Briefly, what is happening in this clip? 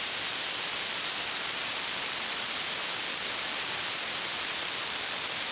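A high-power amateur rocket with an ammonium perchlorate composite motor ignites and flies, heard through its on-board camera as a loud, even rush of noise.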